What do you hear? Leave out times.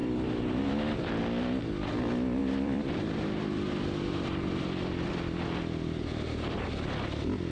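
An engine running steadily.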